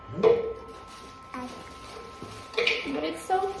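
Short voice sounds, with a sharp knock about one and a half seconds in and a faint steady high hum underneath.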